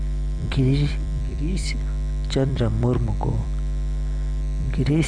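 Loud, steady electrical mains hum, a low buzz with several evenly spaced overtones, under a voice speaking in short phrases.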